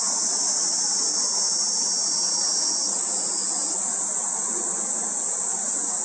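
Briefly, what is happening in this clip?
Steady, high-pitched buzzing chorus of summer insects.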